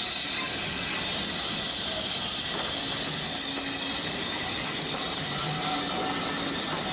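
Steam-hauled passenger carriages rolling past on curved track, a steady rumble of wheels on rail with some wheel squeal.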